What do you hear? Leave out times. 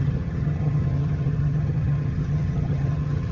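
Fishing boat's engine running steadily with a low, even drone.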